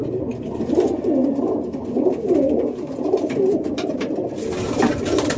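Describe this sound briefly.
Racing pigeons cooing continuously in a small loft, a steady overlapping low wavering sound.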